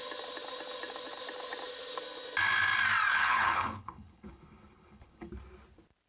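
Benchtop mini mill drilling a roughly 6 mm hole in an aluminium block, the spindle motor whining steadily as the bit cuts. About three seconds in, the whine falls in pitch and dies away, followed by a few faint clicks.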